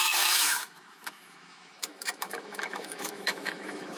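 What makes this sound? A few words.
jigsaw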